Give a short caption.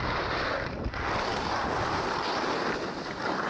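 Wind buffeting an action camera's microphone during a downhill ski run.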